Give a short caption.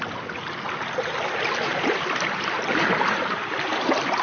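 Water lapping and splashing, like small waves against a boat.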